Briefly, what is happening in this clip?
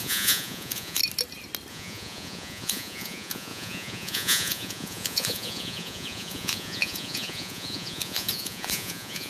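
Pine-log campfire crackling.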